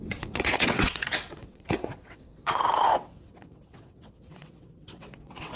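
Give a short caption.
Crinkly plastic wrapper of a Miniverse capsule ball being peeled and torn off, crackling and tearing in irregular bursts.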